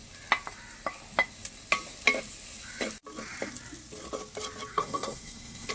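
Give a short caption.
A wooden spoon stirs and scrapes shallots, coconut pieces and curry leaves frying in coconut oil in a clay pot. Under a steady sizzle, the spoon knocks irregularly against the pot.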